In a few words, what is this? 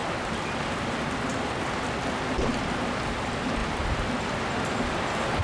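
rain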